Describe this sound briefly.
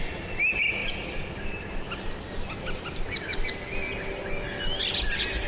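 Sliced onions, ginger and garlic sautéing in coconut oil in a nonstick kadai over a medium flame, stirred with a wooden spatula in quick, repeated strokes. High, short chirps sound over it throughout.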